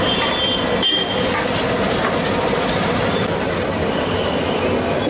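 A steady, loud, noisy rumble, with brief high squeaks of metal utensils scraping a large aluminium cooking pot.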